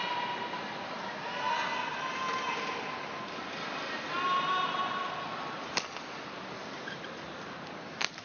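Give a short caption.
Arena crowd shouting and cheering.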